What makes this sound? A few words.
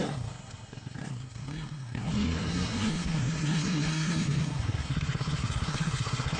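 dirt bike engine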